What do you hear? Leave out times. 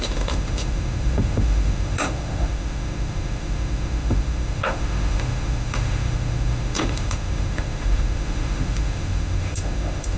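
Scattered light plastic clicks and taps from handling makeup packaging, a glitter gel tube and an eyeshadow palette case.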